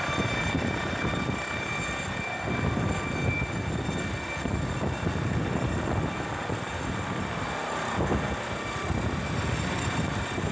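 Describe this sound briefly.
Air ambulance helicopter lifting off, with a steady turbine whine over loud rotor noise.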